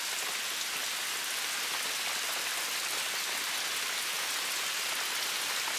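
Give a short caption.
Steady rain falling: a constant hiss with many small drop ticks.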